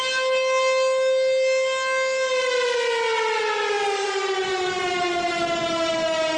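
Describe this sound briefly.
American Signal T-135 rotating mechanical warning siren sounding the Attack signal. Its single tone holds.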